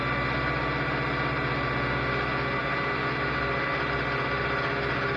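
Electric drill motor running steadily, turning the engine's oil pump through a primer adapter: priming the oil system to build oil pressure before a first start after years of sitting.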